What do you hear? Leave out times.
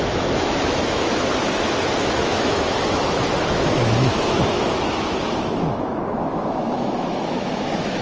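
Mountain stream water rushing and cascading over rocks and small falls, a steady rush of water.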